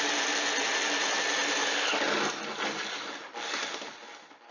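Makita 18V cordless drill spinning a long pilot bit through the pickup's sheet-metal roof: a steady motor whine that winds down in pitch about two seconds in, followed by quieter, uneven sound and a few clicks.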